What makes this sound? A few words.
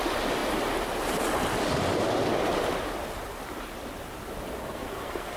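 sea wind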